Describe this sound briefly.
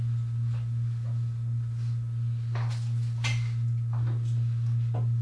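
Inside a car.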